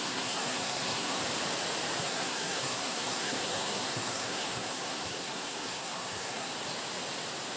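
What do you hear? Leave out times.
A large crowd of spectators shouting and cheering in a continuous loud din.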